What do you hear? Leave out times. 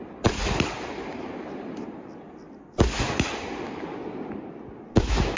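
Fireworks going off.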